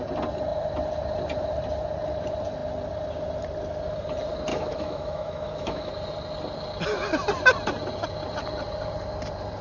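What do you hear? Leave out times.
Electric motors and gearboxes of a Huina RC toy excavator whining steadily as the arm and bucket move.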